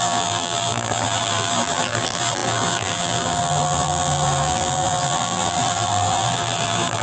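Toy car's wind-up gearbox whirring steadily as it drives the cardboard marble-run wheel, with a few sharp clicks about a second in, a couple more a second later, and again near the end.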